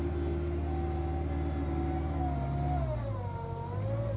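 TCM Tomfighter 808A mini wheel loader's engine running under load. It holds a steady pitch, then drops about three seconds in and wavers down and back up.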